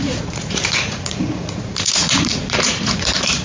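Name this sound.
candy wrapper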